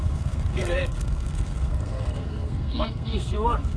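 Steady low rumble of road and engine noise inside a moving car's cabin, with short bits of men's speech near the start, about a second in, and around three seconds in.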